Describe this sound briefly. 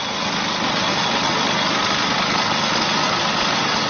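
Engine-driven manhole cutting machine running and cutting a circle through the asphalt around a manhole frame.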